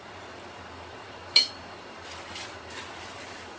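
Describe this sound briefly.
A spatula knocking against a tawa griddle pan.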